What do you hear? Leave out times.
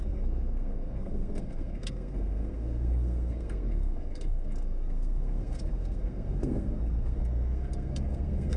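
Steady low rumble of a vehicle driving along a road, with a few short clicks and knocks.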